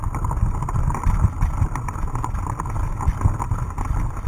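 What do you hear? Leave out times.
Mountain bike riding over a rough dirt trail, heard through an action camera's microphone: a steady rumble of wind and vibration with frequent small clicks and rattles.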